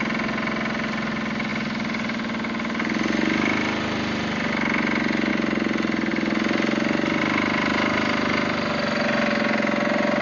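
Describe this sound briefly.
Holder Cultitrac A12's single-cylinder, air-cooled Sachs two-stroke diesel engine running steadily as the small tractor drives along with its plough.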